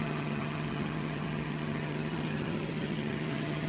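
Fishing boat's engine running steadily under way, a low even drone over a constant rushing noise.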